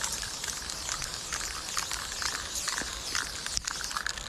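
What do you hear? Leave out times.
Aerosol spray paint can hissing in long spurts as paint is sprayed onto a wall.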